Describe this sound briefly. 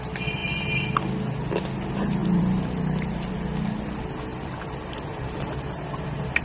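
A person chewing a last mouthful of food, with soft clicks and crunches now and then.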